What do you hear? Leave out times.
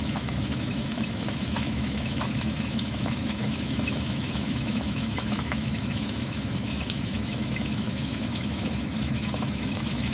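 Fish frying in shallow oil in a pan: a steady sizzle with scattered crackles and pops, over a steady low hum.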